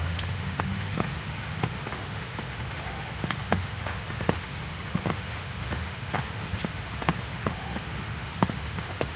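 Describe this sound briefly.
Rain pattering: a steady hiss with scattered, irregular drop ticks and a low rumble underneath.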